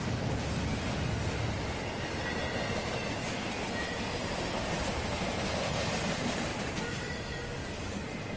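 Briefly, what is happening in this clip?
Double-stack intermodal container well cars of a freight train rolling past: a steady loud rumble and rattle of steel wheels on rail, with faint high metallic wheel squeals now and then.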